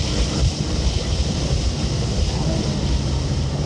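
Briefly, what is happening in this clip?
2004 BMW 330i ZHP's 3.0-litre straight-six at high revs under full throttle in fourth gear, heard from inside the cabin with heavy wind and road noise.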